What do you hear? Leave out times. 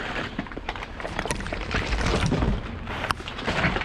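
Rummaging through trash in a dumpster: irregular knocks, clatters and rustles as boxes and bags are handled.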